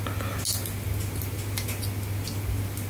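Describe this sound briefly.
Small spring scissors of a Rocktol SK02 multitool snipping soft thread.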